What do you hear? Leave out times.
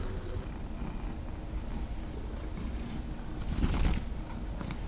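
Domestic cat purring steadily while it is stroked and its ears are rubbed, with soft rustling of fur under the hands.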